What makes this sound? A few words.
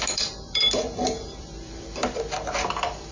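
spanner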